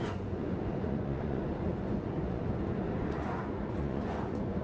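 Steady low road and engine rumble of a car driving, heard from inside the cabin. Oncoming traffic swishes past twice: a motorcycle just after the start and a car about three and a half seconds in.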